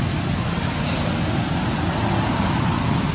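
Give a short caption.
Steady low rumbling background noise.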